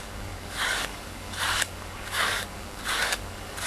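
A cat sniffing or breathing right at the microphone: short, even puffs of breath about every three quarters of a second.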